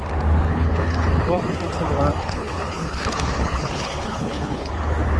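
Road traffic passing through a junction: car engines and tyres making a steady low rumble that swells twice as vehicles go by, with wind buffeting the microphone.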